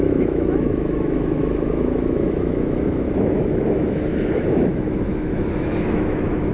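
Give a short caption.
Motorbike engine running while riding, mixed with steady wind rumble on the bike-mounted camera's microphone.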